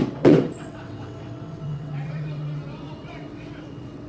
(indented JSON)
{
  "title": "Potrero Hill, San Francisco, CA, USA - world listening day 2013",
  "date": "2013-07-18 10:30:00",
  "description": "my contribution to the world listening day 2013",
  "latitude": "37.76",
  "longitude": "-122.40",
  "altitude": "85",
  "timezone": "America/Los_Angeles"
}